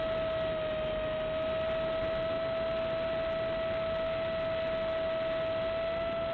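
Electric ducted-fan power unit of an RC foam F-18 jet, run on a 4S battery at about 900 W, whining steadily at cruise, heard from a camera on board the plane. The whine dips slightly in pitch early on and then holds level over a steady rushing hiss.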